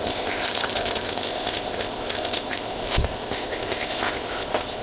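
Plastic wrapping and foil trading-card packs crinkling and rustling as they are handled, with three soft thumps as things are set down on the table, over a steady low hum.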